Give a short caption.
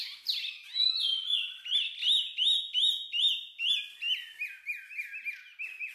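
Caged wambi mini songbird singing a long, varied run of rapid high trills and chirps, with only brief pauses.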